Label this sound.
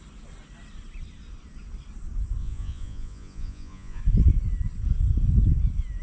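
birds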